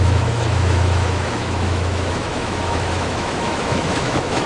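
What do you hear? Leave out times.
Ambient sleep soundscape.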